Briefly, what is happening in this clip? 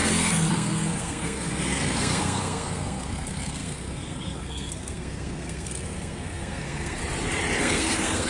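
Road traffic going by one vehicle after another, each swelling and fading.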